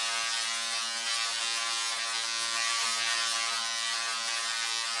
Tesla Coil - Electricity
Tesla Coil Electricity
Recorder: Zoom H1
constant, tesla-coil, Electricity, thunder, energy, loud, shock